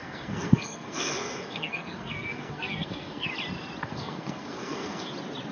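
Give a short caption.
Small birds chirping over and over, short quick chirps through a faint background hiss.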